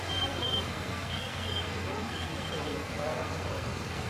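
Steady outdoor city ambience: a low traffic hum with faint, distant voices.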